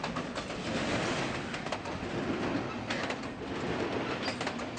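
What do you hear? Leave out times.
Norfolk Southern double-stack intermodal freight train rolling past at close range: steel wheels clacking over the rails, the noise rising and falling in a regular rhythm as the well cars go by.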